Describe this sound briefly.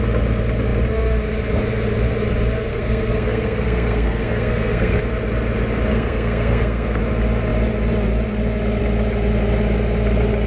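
Diesel engine of heavy earth-moving machinery running steadily, a loud continuous drone.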